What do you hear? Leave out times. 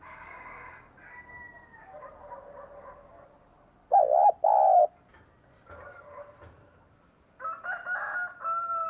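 Spotted dove giving its calling coo.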